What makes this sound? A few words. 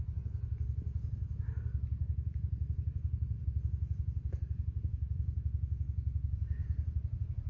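engine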